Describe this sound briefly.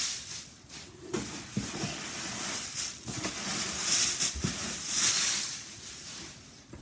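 Packing wrap rustling and crinkling in bursts as items are unwrapped and lifted out of a box, with a few soft knocks of handling in between.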